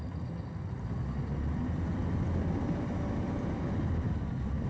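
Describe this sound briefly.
Caterpillar C13 ACERT diesel engine of a NABI 416.15 transit bus, heard from the rear of the bus.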